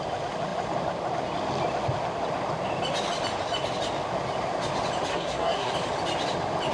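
Water churning and splashing as a herd of African elephants wades through a waterhole: a steady rushing noise, with sharper splashes and crackles in the middle.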